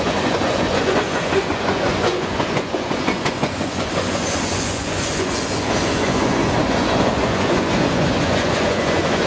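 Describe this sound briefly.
Cars of a long freight train rolling past: a steady noise of steel wheels running on the rails.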